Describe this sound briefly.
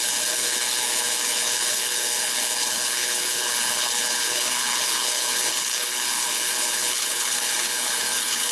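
Two robotic gas-shielded arc welders running at once.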